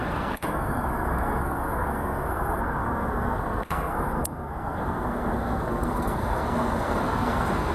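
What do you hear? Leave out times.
Passenger train coaches rolling past on the rails, their wheels clacking over the rail joints.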